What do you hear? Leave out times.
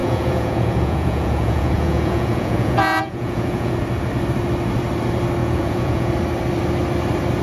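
Tully Mill's cane-train diesel locomotive Tully-3 running, its engine giving a steady low throb.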